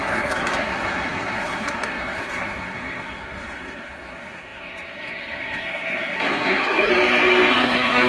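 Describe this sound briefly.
Lionel O-scale Visionline Big Boy model locomotive and passenger cars running steadily on the layout track.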